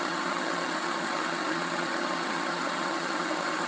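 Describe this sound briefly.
Steady electrical hum and hiss of the recording setup: one constant low tone under an even hiss.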